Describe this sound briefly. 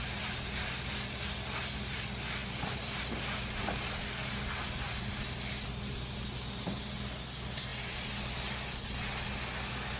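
Spray polyurethane foam gun hissing steadily as foam is sprayed, with a low steady hum of machinery underneath. The hiss drops briefly a couple of times as the spraying pauses.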